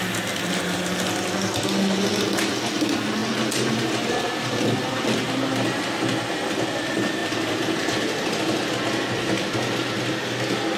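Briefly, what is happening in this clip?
Model trains running on an electric layout: a steady whir of small locomotive motors and wheels rolling over the track.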